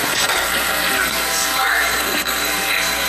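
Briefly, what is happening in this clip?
Steady electrical mains hum with many overtones in the recording, louder than anything else. Underneath it, an audience member's voice asks a question, distant and faint because it is not on the microphone.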